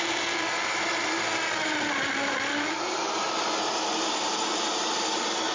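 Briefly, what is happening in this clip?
Vitamix 5200 blender running on high, its motor whining steadily as it blends a smoothie in the pitcher.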